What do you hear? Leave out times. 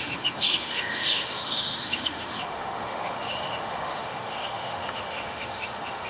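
Young Rhode Island Red chicks peeping.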